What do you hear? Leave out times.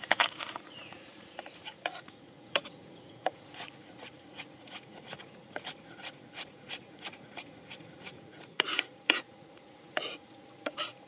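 Knife slicing and mincing garlic cloves on a wooden cutting board: irregular sharp taps of the blade against the wood. A faint steady high-pitched tone runs underneath.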